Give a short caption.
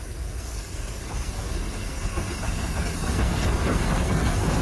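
Small narrow-gauge steam locomotive and its open passenger cars rolling across a wooden trestle bridge, growing louder as it comes close: a low rumble with the clicking and clatter of wheels over the rails.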